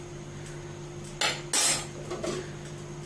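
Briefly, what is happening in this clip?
Metal spoon clinking on a non-stick cooking pan.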